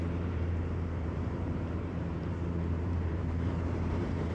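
Surf washing on the beach and wind, under a steady low hum.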